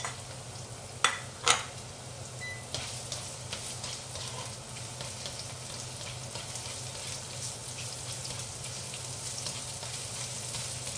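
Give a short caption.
Diced onion sizzling in hot oil in a nonstick wok while a spatula stirs it.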